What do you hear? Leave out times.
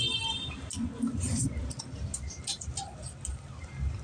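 Wet, sticky sounds of rice being mixed and squeezed with curry by hand on a plate, with chewing and lip smacks picked up close by a clip-on microphone; many short sharp clicks run through it.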